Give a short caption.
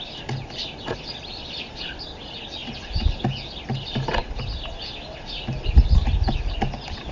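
Continual chatter of small birds chirping, with a few dull low thumps here and there.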